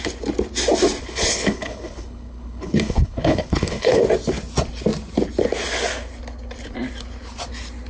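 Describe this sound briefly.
Unboxing a cardboard Pokémon Elite Trainer Box by hand: packaging tearing and crinkling, with scattered sharp knocks as the box and lid are handled.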